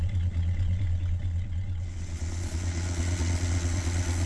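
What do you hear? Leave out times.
Ford 390 FE V8 of a 1976 F-250 idling steadily and smoothly, with the puffing of a large exhaust leak in the sound.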